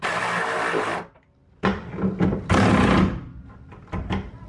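Cordless electric ratchet running on a subframe bolt, cutting out about a second in as its battery goes dead. Then clunks and sharp clicks of the tool being handled.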